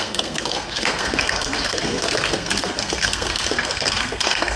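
Audience applauding: many hands clapping together, dying away just after the end.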